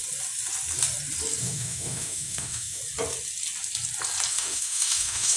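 A tadka of cumin, asafoetida and ginger-garlic paste sizzling in hot oil in a pan: a steady hiss with fine crackles, stirred with a wooden spatula.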